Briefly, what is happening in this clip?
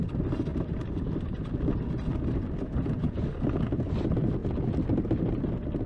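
Electric ATV riding over rough ground, with no engine note: a steady rumble from the tyres and chassis, full of small knocks and rattles, and wind on the microphone.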